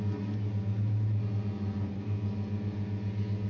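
Double bass bowed on a low, held note, a steady drone with slight breaks where the note is re-bowed.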